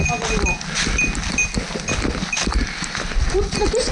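Footsteps on a dry, leaf-covered dirt trail at a walking pace, an uneven run of soft crunches and knocks, with a voice trailing off in the first moment.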